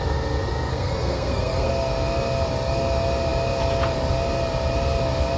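Nespresso Vertuo capsule coffee machine running near the end of a brew: a steady motor whir and hum that steps up in pitch about one and a half seconds in.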